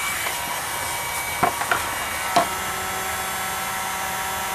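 Electric heat gun running steadily, a fan hiss with a thin whine, with three light clicks of handling around the middle.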